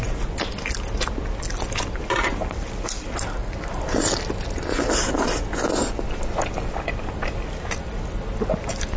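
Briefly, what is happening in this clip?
Biting, gnawing and chewing on a hand-held piece of spicy braised pork elbow, an irregular run of short bites and mouth sounds picked up close by a clip-on microphone.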